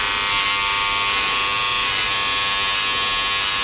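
Electric hair clippers running steadily with an even buzz, trimming the short hair at the nape of the neck.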